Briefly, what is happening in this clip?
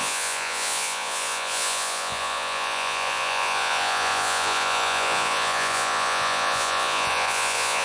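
Handheld heat gun blowing steadily as it heats a vinyl ATV seat cover so the vinyl will stretch.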